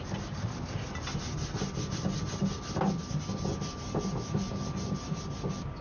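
Dry towel rubbed briskly over the cast-iron body of an old Stanley hand plane to polish it, in quick, even back-and-forth strokes that stop near the end. A single knock sounds about two and a half seconds in.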